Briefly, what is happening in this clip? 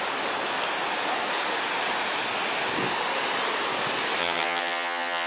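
A steady, even rushing noise that holds at one level throughout.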